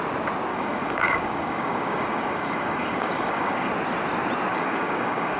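A small bird chirping in a run of quick high notes over a steady outdoor hiss, with a sharp click about a second in and a fainter one near the middle.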